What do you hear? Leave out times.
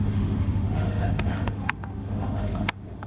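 A steady low machine-like hum runs throughout, with players' voices calling out now and then on the field.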